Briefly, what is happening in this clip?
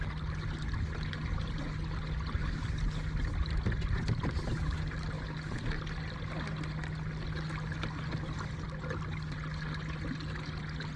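Water trickling and lapping along the hull of a kayak under way, over a steady low hum from its electric trolling motor.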